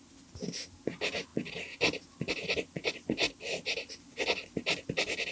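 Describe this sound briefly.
Pentel PG5 mechanical pencil with an mpingo wood barrel writing Korean characters on lined paper: the lead scratches in many quick short strokes, with three brief pauses.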